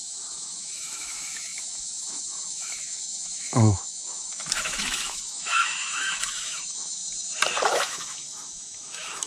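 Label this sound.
fish splash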